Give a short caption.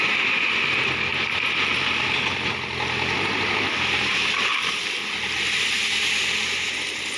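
Terex backhoe loader's diesel engine running and revving under hydraulic load as it scoops and lifts gravel ballast, the pitch rising and falling with each bucket move.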